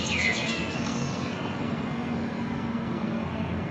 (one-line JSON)
{"title": "Cra., Bogotá, Colombia - Atmosphere Residential Complex Park Mallorca 2, Modelia, Fontibón", "date": "2021-05-18 04:30:00", "description": "4:30 a.m. Mono recording. Early morning atmosphere in a residential neighborhood park surrounded by lots of nature, leafy trees and green areas near a main avenue not very crowded at that time. Landscape with diverse bird songs, soft breeze and in the background sound of vehicles passing by (buses, trucks, motorcycles and cars). No sounds of people exercising or voices, no dogs walking.", "latitude": "4.67", "longitude": "-74.13", "altitude": "2549", "timezone": "America/Bogota"}